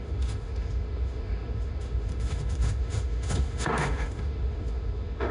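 Wide cleaver slicing the rind off a whole pineapple on a wooden cutting board: repeated short cutting and scraping strokes through the rind, with a sharp knock of the blade on the board about three and a half seconds in and a smaller one near the end.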